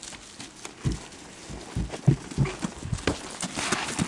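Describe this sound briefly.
Irregular crunching footsteps of children and puppies moving over crusty snow and straw, with faint voices.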